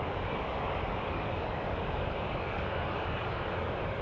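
Jet airliner engines running: a steady rushing noise with no rise or fall.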